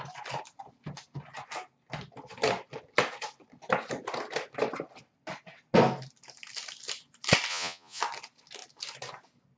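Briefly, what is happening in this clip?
Cardboard hobby box and foil packs of 2019-20 Upper Deck SP Authentic hockey cards being opened by hand: irregular rustling, crinkling and tearing of wrappers, with cards being handled.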